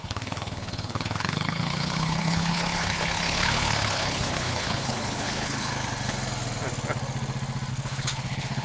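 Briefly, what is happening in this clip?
ATV engine running while plowing snow with a front blade, its pitch rising and falling as the throttle opens and closes.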